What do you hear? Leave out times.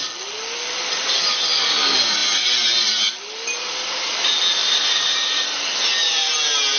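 Corded angle grinder with a cut-off disc slicing through square steel tubing: the motor's whine sags each time the disc bites into the metal and climbs back when the load eases, over a harsh grinding hiss.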